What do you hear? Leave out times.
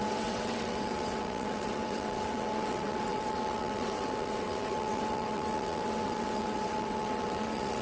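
A machine running with a steady hum, holding several fixed pitches over a noisy rush.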